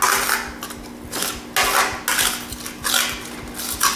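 A metal spoon scraping spaetzle batter through the holes of a stainless steel colander in several uneven strokes, pushing the dough through to form the dumplings. A faint steady hum runs underneath.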